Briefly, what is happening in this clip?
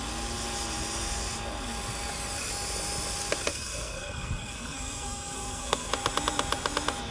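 Small electric motors and gearing of a radio-controlled Huina excavator whirring as it swings its arm and turns.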